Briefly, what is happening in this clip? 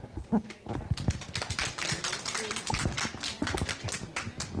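Felt-tip marker writing on flip chart paper, a quick run of short scratchy strokes with a few soft knocks, picked up close by a handheld microphone.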